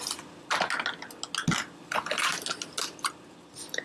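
Plastic-packaged Scentsy wax bars being handled and sorted by hand: faint, scattered light clicks and rustles of the plastic packs, with a soft thump a little under two seconds in.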